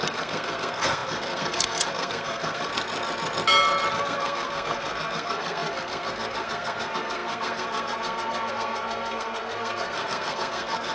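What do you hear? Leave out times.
Small milling machine running with a steady motor whine as an end mill cuts along the edge of a clamped metal bar, with cutting chatter.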